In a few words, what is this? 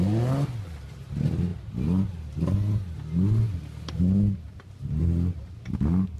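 car engine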